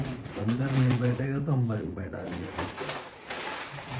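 People talking in low voices, with a voice held low and steady for about a second, and scattered clicks and rustles of things being handled on a work table.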